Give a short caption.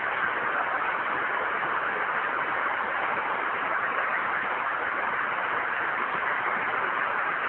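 Steady, even hiss of background noise from the lecture recording, with no speech, and a few faint low knocks.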